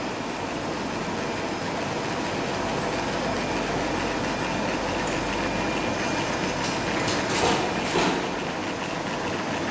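Butyl rubber sheet extrusion line running: a steady mechanical din from the extruder and line, broken by short, sharp bursts of noise right at the start and twice about seven and eight seconds in.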